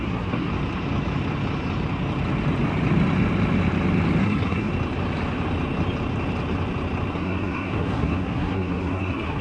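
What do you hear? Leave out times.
Diesel engines of a Hitachi Zaxis 210 excavator and a Mercedes-Benz Actros 4144 dump truck running steadily.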